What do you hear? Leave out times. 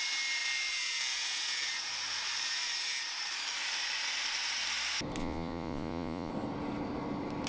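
Angle grinder with a thin cutting disc running steadily as it cuts through a rusty steel ball bearing, in two long runs. Between them come scattered metal clinks and knocks as the bearing's parts are handled.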